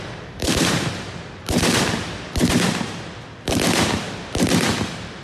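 Rifle gunshots: five sharp reports about a second apart, the last two each a quick double, every one trailing off in a long echo.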